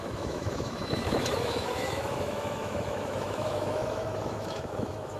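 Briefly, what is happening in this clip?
Farm tractor's diesel engine running under load as it pulls a disc ridger through the soil.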